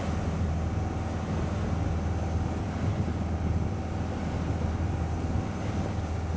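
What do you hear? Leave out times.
Ferry's engine running steadily under way, with water rushing along the hull and wind on the microphone.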